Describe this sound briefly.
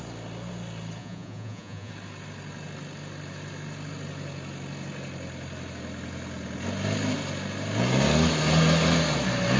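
A pickup truck engine running steadily.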